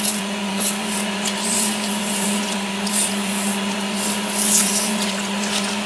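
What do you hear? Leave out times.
PB Blaster penetrating oil sprayed from an aerosol can through its straw in several short hissing bursts, over a steady background hum.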